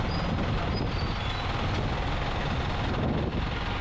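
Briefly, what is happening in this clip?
Steady city street traffic noise: vehicle engines running close by, with a low rumble and no clear breaks.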